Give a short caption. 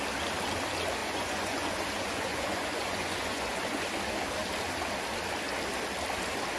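Shallow stream running over rocks in a small riffle: a steady, even rush of water.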